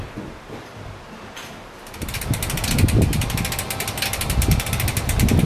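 Rapid, even ticking of a bicycle's freewheel ratchet as the bike coasts, starting about one and a half seconds in and stopping right at the end, over a low rumble of wind on the microphone.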